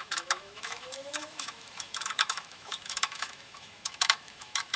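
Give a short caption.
Bursts of quick, light clicking from a ratchet wrench working fasteners on the pool heater during reassembly, in several clusters with short pauses between.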